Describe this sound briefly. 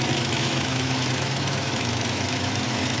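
Petrol-engined handheld rock breakers running steadily as they hammer into the jade-bearing rock, with the engine pitch wandering slightly.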